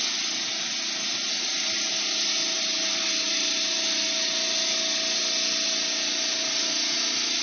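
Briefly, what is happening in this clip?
Stone-cutting bridge saw running with its blade cutting blocks of honeycomb calcite: a steady, loud, high-pitched grinding.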